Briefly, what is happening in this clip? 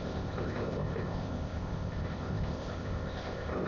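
Freight cars of a CSX train rolling past at a grade crossing.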